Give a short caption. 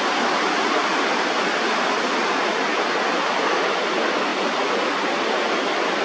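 Steady rush of a mountain river's flowing water, an even hiss that does not let up.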